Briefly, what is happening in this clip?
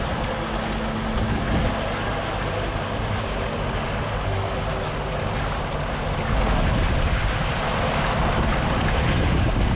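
Fountain jets splashing into a stone pool: a steady rushing hiss of falling water.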